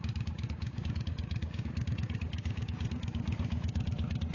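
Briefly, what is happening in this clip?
Yamaha XV250 Virago's small air-cooled V-twin idling steadily through short homemade open drag pipes, the exhaust popping. The owner takes the popping for a lean mixture caused by the freed-up exhaust, to be cured by jetting or the mixture screw.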